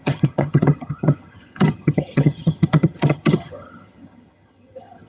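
Typing on a computer keyboard: a quick run of about twenty keystrokes over three and a half seconds, then the typing stops.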